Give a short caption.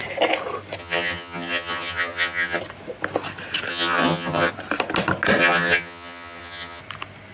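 Hard plastic parts of a Bosch Serie 4 vacuum cleaner being handled: irregular clicks, taps and light scrapes as the pleated HEPA filter is worked at its compartment.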